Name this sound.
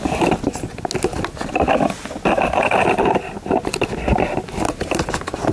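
clicks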